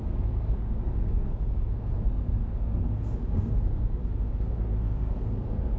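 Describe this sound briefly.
Steady road and engine noise of a car driving at speed, heard from inside the cabin: an even low rumble that holds without change.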